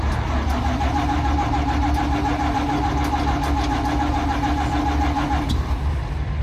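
A military half-track's starter motor cranks the engine with a steady whine and rapid, even pulses, then stops with a click about five and a half seconds in. A steady low rumble runs underneath.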